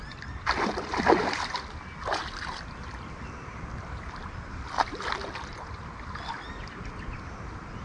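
Hooked common carp thrashing in shallow water at the bank's edge, with a run of splashes over the first few seconds and another splash about five seconds in.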